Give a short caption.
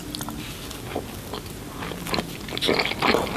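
Close-miked eating sounds: a person biting and chewing naan dipped in curry, with crunchy bites and irregular chewing throughout.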